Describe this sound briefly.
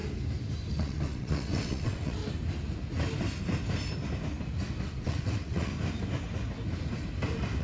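A mixed freight train's cars rolling steadily past at close range: a loud low rumble with a constant rapid clatter of wheels over the rail joints.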